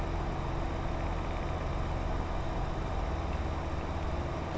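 AMD Radeon R9 290X reference blower-style cooler fan running at 25% speed: a steady, fairly quiet whooshing hum with a few low steady tones. Not too bad, a noise you could listen to.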